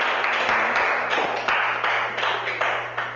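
Audience applauding, a dense clatter of many hands clapping that dies away near the end.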